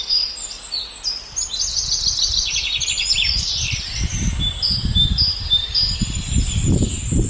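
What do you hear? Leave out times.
Songbirds singing outdoors in short, repeated chirping phrases.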